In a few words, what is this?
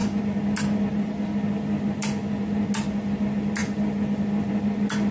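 relay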